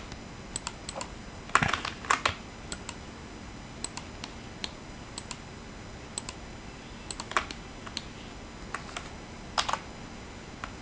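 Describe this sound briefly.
Computer keyboard and mouse clicks as Blender hotkeys and mouse moves are worked, irregularly spaced and sometimes in quick pairs, over a faint steady background hiss.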